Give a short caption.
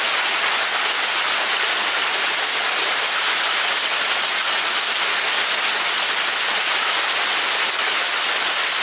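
Hail shower mixed with rain: hailstones and rain falling steadily on the yard and house, a dense, unbroken hiss that holds at one level throughout.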